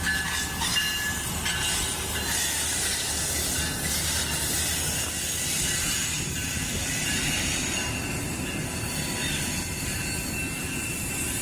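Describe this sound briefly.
Amtrak Hiawatha passenger train, led by a Siemens SC-44 Charger diesel-electric locomotive, approaching and passing.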